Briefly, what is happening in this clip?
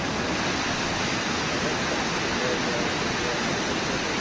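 Steady rush of water pouring over Brooks Falls and through the white-water rapids below it.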